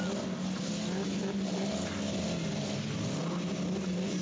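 Several demolition derby cars' engines running hard together while the cars spin their wheels on the dirt and grass, a dense, steady engine din.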